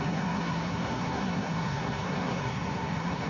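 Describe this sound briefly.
American LaFrance tiller fire truck's diesel engine running steadily to power the aerial ladder as it is lowered, with a faint steady whine on top.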